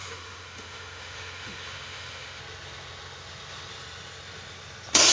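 Steady low hum of an engine running in the background, with a loud, brief rush of noise about five seconds in.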